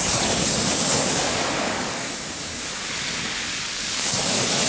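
Black Sea waves breaking and washing up a pebble beach: a big surge about half a second in, then a smaller one near the end.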